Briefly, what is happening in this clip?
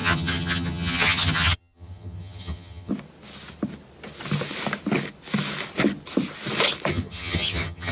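Hands squeezing and kneading thick slime, giving a dense run of quick crackles and pops.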